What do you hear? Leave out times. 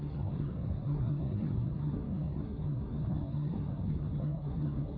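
Steady low hum and faint background noise of a quiet prayer hall, with no recitation.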